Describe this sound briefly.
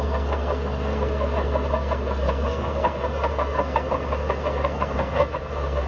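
Heavy diesel engine of earthmoving machinery running steadily, with a fast, even firing rhythm.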